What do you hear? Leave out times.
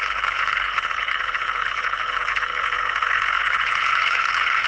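On-board sound of a vehicle running along a winding road: a steady mix of engine and wind/road noise.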